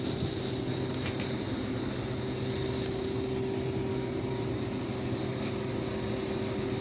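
Rooftop air-conditioning outdoor units running: a steady hum of fans and compressors with a few held low tones. The sound cuts out for an instant near the end.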